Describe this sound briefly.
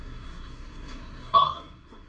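33-day-old basset hound puppies crying: a string of about eight short, high cries.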